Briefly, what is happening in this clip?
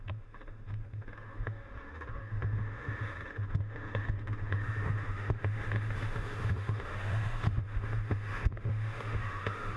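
Yamaha DT175's single-cylinder two-stroke engine running while the bike is ridden, its revs rising and falling over and over.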